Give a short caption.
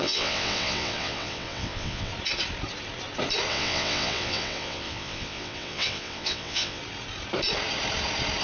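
Metal lathe turning a motorcycle wheel's brake drum, the cutting tool scraping the drum with a steady high hiss. Several sharp metallic clinks break in, some ringing briefly.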